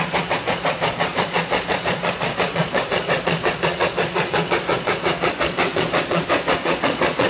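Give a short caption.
Narrow-gauge steam locomotive 12A approaching.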